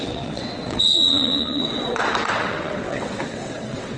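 A referee's whistle blown once, about a second in: one shrill blast of about a second that stops the wrestling. A couple of sharp thumps follow, over a gym's background voices.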